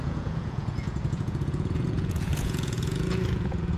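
A small motorcycle engine running close by with a steady, pulsing rumble. It swells for about a second midway through.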